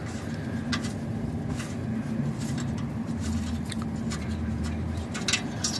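A steady low mechanical hum, with a few light metallic clicks as the exhaust temperature sensor is unscrewed by hand from the diesel particulate filter housing.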